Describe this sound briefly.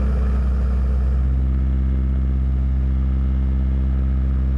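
Model aircraft engine growing steadily louder as it approaches.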